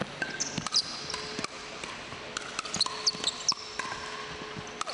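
Pickleball paddles striking a hard plastic ball in a rally: a quick, irregular series of sharp pops that echo in a large hall. Short sneaker squeaks on the hardwood court come between the hits.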